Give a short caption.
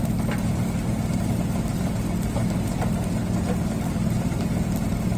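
Steady low mechanical hum of restaurant equipment running, with a few faint light clicks.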